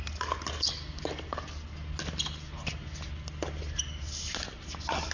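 Pickleball paddles hitting a plastic ball back and forth in a rally: a series of sharp pops at uneven intervals over a steady low hum.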